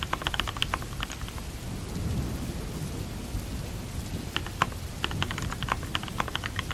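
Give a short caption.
Computer keyboard typing in quick runs of keystrokes over steady rain.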